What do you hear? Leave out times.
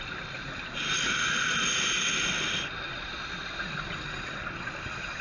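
Scuba breathing through a regulator underwater.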